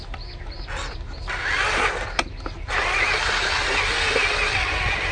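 Huina 1573 RC dump truck's electric drive motor and gearbox whining as the truck pulls away over dirt, starting a little under one and a half seconds in and running steadily after a brief dip about two and a half seconds in.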